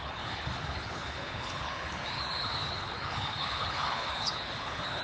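The steady din of an indoor volleyball hall: volleyballs bouncing and being struck on the hard court floor, with one sharp smack about four and a half seconds in, over a background of overlapping voices.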